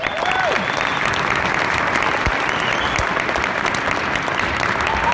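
Audience applauding, starting suddenly and going on as dense clapping, with a few voices calling out over it.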